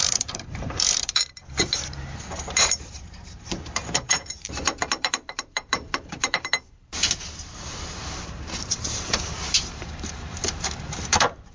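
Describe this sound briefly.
Hand ratchet driving a 14 mm deep socket on an extension, clicking in quick runs as it is swung back and forth on the engine mount bolts, with short pauses between strokes.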